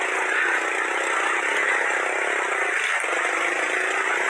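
Motorcycle engine running at a steady pitch while the bike is ridden, over a constant haze of road and wind noise.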